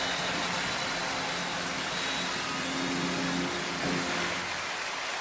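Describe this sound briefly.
Slideshow soundtrack ending: a dense rushing noise with a few held low notes.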